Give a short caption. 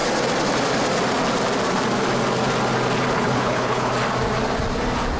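Westland Sea King helicopter flying close by, its rotor and twin turboshaft engines running loud and steady with a low hum under the blade noise.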